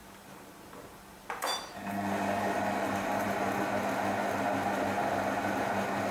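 Multifunction kitchen machine starting on a low stirring speed about one and a half seconds in, after a short beep, then running steadily with a low motor hum as it stirs banana pieces into a cream-cheese filling.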